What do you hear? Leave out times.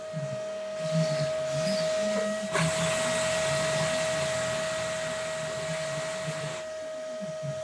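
Vacuum cleaner running with a steady motor whine.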